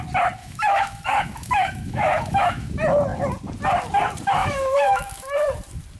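Beagles baying on the trail of a cottontail rabbit: a run of short, high barks about two a second, stopping near the end.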